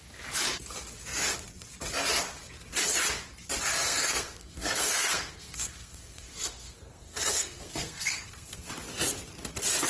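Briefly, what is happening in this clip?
Plastic spreader scraping white filler paste across the bare foam of a stripped surfboard blank, in repeated short strokes.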